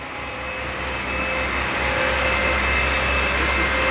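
Steady low mechanical rumble with a faint steady whine above it, growing louder over the first two seconds.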